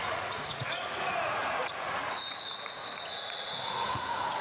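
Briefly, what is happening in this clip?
Live basketball game in a large gym: crowd and players' voices chattering, a basketball dribbling on the hardwood floor, and a few short high sneaker squeaks.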